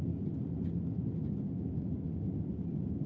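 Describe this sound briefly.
Steady, deep rumble of a jet airliner's engines and rushing airflow, heard from inside the cabin during the climb after takeoff.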